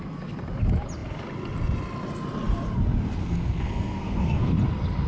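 Wind buffeting the phone's microphone: a low, uneven rumble that swells in gusts.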